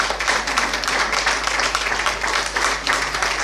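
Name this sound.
applause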